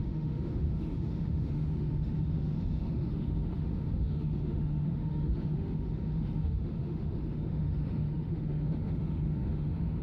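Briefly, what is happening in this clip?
Airbus A319 cabin noise while taxiing: a steady drone of the jet engines at low thrust, with a steady low hum and a fainter high tone over it.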